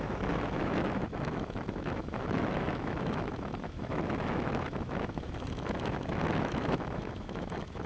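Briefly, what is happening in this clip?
Adventure motorcycle riding along a gravel track: wind buffeting the bike-mounted microphone over the rumble of the engine and the tyres on loose gravel, rising and falling unevenly.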